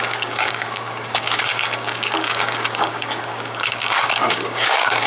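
Topps Chrome foil trading-card pack wrapper crinkling and being torn open by hand, in irregular crackles that are loudest near the end.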